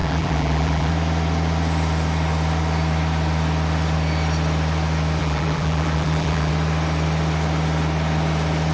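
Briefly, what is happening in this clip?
TimberKing 2020 band sawmill's engine running steadily under load while its Kenne-SAW bandsaw blade cuts along a log, the engine's hum joined by the hiss of the blade in the wood.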